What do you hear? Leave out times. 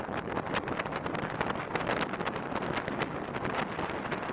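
Steady wind noise on the microphone of a camera on a moving bicycle.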